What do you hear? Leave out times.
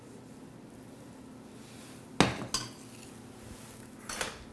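A metal spoon clinking faintly against a stainless-steel saucepan a few times as warm marinara sauce is spooned out onto a plate.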